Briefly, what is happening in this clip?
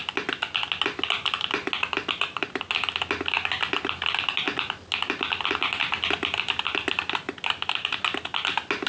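Fast, continuous typing on a foam-modded PressPlay Apollo61 Lightyear mechanical keyboard fitted with factory-lubed Akko V3 Cream Yellow Pro linear switches: a dense, clacky stream of keystrokes, with a few brief pauses.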